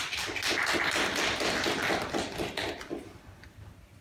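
Small audience applauding, a dense run of hand claps that fades out about three seconds in.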